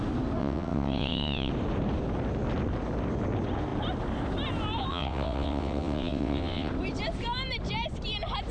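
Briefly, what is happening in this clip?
A Sea-Doo personal watercraft running at speed, its engine note rising and falling, with water spray rushing past the hull.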